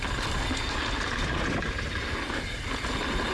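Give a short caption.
Mountain bike ridden downhill over rocks and dirt.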